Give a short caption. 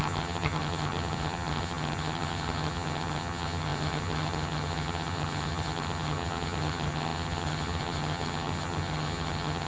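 Steady rushing airflow of a solder fume-extractor fan running throughout.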